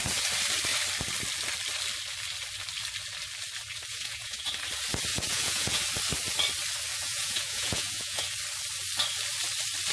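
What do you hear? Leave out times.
Celery tipped into hot oil and garlic in a wok, sizzling loudly, with a metal spatula scraping and clicking against the pan as it is stir-fried.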